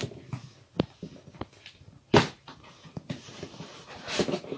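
Cardboard box being handled and turned over: scattered clicks and knocks, a sharp thump about two and a half seconds in, then a rustling scrape that ends in another sharp knock.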